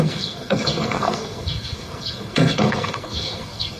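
A metal ladle knocking and scraping against an aluminium pot while a simmering curry is stirred, a few clanks with the loudest about two and a half seconds in.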